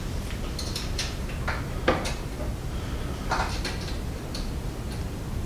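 Light metallic clicks and taps of a small bolt and washer being handled and fitted against the mower's steel handle and square-tubing bracket, with two sharper ticks about two and three and a half seconds in.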